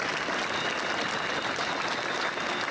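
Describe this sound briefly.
Large crowd applauding steadily, a dense, even clapping throughout.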